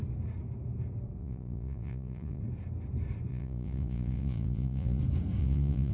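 Inside the carriage of a moving Renfe Class 120 (CAF) variable-gauge train: a steady low running rumble with many short clicks and knocks from the carriage rattling a lot.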